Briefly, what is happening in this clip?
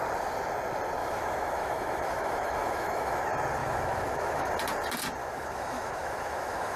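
Steady hissing rush of a gas soldering iron's burner flame as it heats and solders a seam in a copper gutter.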